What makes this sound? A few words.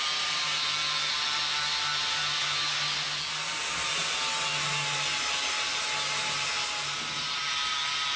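angle grinder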